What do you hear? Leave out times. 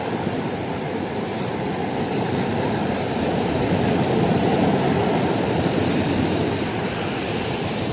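Small waves breaking and washing up a pebble beach.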